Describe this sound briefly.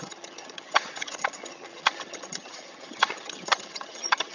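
Airsoft gunfire and BB hits.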